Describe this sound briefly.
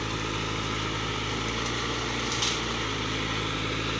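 Case 580K backhoe loader's four-cylinder diesel engine running steadily under load while the backhoe bucket rips through brush.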